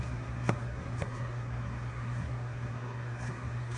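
Kitchen knife slicing pickled bamboo shoots on a wooden cutting board: a few sharp taps of the blade meeting the board, three in the first second and a half and another near the end, over a steady low hum.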